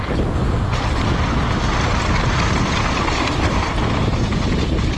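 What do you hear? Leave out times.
Steady rush of wind on an action camera's microphone, mixed with a mountain bike's tyres rolling over loose dry dirt and small rocks during a fast downhill run.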